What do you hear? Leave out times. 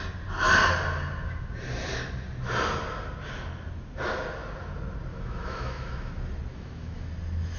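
A woman gasping and breathing hard in sharp bursts.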